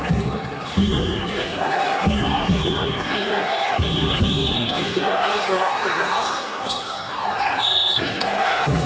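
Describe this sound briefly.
Live basketball game sound in a large sports hall: a ball bouncing on the court, sneakers squeaking in short high chirps, and voices of players and spectators in the hall's echo.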